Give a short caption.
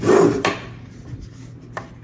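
Irregular clicks, taps and scrapes of a hand screwdriver working on the metal frame and heatsinks inside a Wi-Fi router being taken apart, with parts knocked and shifted between the clusters of clicks.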